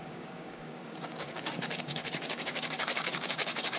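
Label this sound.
nail file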